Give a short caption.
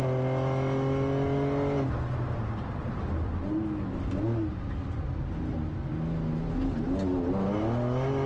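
Porsche 911 Turbo S twin-turbo flat-six heard from inside the cabin at race pace. The note climbs in pitch in repeated pulls and drops back sharply at each shift.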